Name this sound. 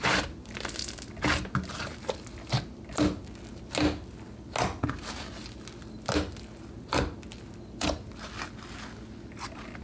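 slime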